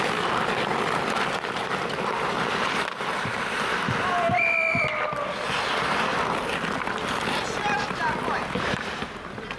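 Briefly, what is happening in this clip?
Ice hockey play: skate blades scraping and carving on the ice, with sticks and puck clacking.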